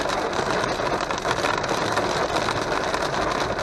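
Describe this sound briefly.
Heavy rain and hail drumming on a car's roof and windscreen, heard from inside the cabin while driving: a loud, dense, unbroken din peppered with fine sharp ticks of impacts.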